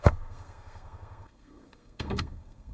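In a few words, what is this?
car armrest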